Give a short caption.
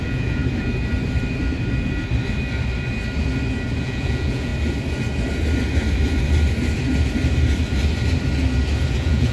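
Union Pacific freight locomotive horn.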